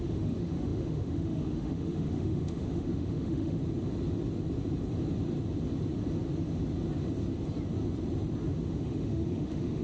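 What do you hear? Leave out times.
Steady low rumble of an airliner's jet engines and rushing air, heard inside the passenger cabin during the climb after take-off.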